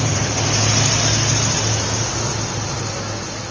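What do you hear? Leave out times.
A road vehicle driving past.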